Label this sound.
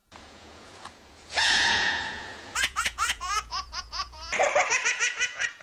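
baby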